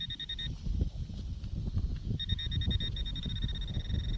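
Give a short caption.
A handheld metal-detector pinpointer beeping in rapid, high-pitched pulses as it is probed in a dug hole, signalling metal in the soil.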